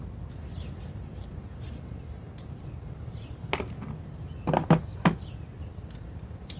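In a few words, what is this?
tool set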